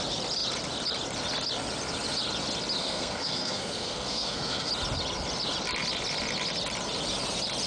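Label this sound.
chirping animals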